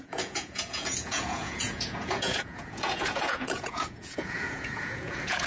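A run of sharp clicks, clinks and knocks from cookware and utensils being handled, a metal ladle against a steel pot and a blender jar beside a glass bowl. Near the end there is a softer steady hiss.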